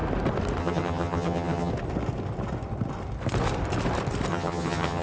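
A body of armoured soldiers on the move: a dense, irregular clatter of many footsteps and rattling plate armour. It starts suddenly just after the start and turns sharper and hissier about three and a half seconds in.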